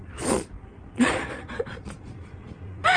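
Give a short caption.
A woman's two sharp, breathy gasps.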